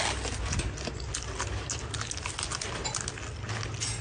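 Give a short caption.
Irregular crisp clicks and crunches, many short sharp taps scattered throughout, over a steady low rumble.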